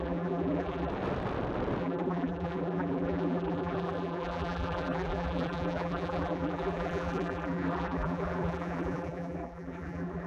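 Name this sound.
wind noise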